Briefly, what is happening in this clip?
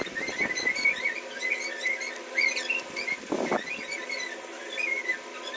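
A metal spoon scraping avocado flesh out of its skin, in a few rough scrapes.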